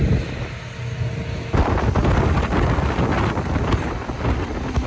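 Wind buffeting the microphone in a moving car with its roof cut off, over the low rumble of the car; the buffeting turns louder and rougher a little under two seconds in.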